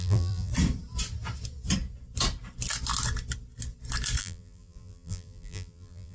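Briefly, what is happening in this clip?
Eggs being cracked into a glass mixing bowl, heard as a scattering of sharp shell taps and cracks.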